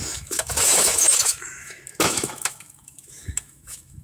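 Old tube (CRT) television being smashed, its glass and parts breaking. A long crash of breaking glass fills the first second and a half, a second sharp smash comes a little after two seconds, and lighter clinks fall between.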